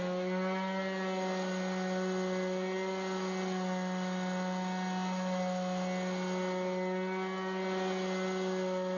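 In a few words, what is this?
sander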